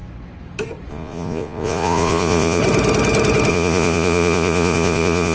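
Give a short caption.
Electric sewing machine stitching a seam through quilting fabric.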